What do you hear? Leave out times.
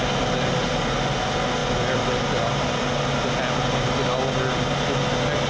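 CNC router spindle cutting a plaque on its cleanup pass while a dust collector runs, a steady whine over a loud rush of air. The pitch holds, with faint small changes as the cutter moves along the outline.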